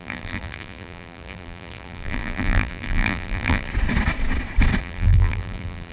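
Wind buffeting a head-mounted camera microphone while the wearer walks on dry dirt and brush. Footsteps and the knock of gear and rifle come as sharp clicks about half a second apart in the second half, with a heavier thump near the end.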